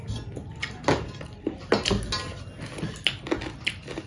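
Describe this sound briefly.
A person chewing and smacking, eating soft rice and curry by hand.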